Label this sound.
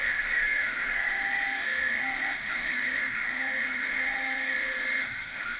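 snowmobile engine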